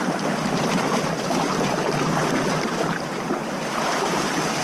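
Small sea waves washing and splashing over shoreline rocks, a steady crackling rush of water with foam fizzing in the surf.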